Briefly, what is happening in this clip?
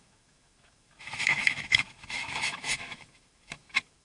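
Close scraping and rustling picked up by a trail camera's built-in microphone.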